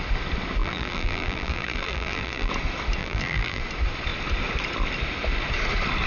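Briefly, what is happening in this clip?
Small waves washing in the shallows with wind buffeting the microphone.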